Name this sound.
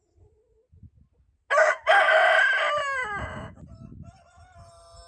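rooster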